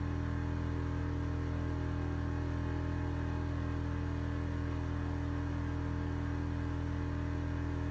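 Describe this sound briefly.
A motor running steadily at an unchanging speed.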